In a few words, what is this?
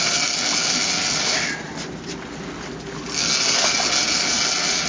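fishing reel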